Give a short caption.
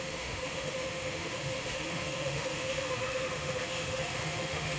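Unrebuilt Bulleid West Country class steam locomotive 34092 City of Wells running slowly into a station, growing steadily louder as it draws close and passes.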